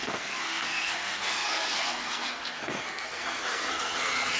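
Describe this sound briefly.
Several 2WD RC off-road buggies running the course, their motors whining at high pitch and rising and falling as they accelerate and brake. A few short knocks of the buggies landing and hitting the track.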